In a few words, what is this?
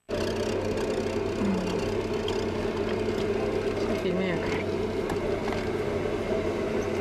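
engine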